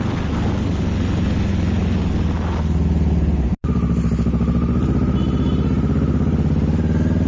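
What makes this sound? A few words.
motorcycle engine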